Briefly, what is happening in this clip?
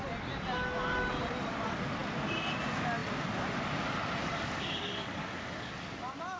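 Congested road traffic: a steady drone of many engines and tyres.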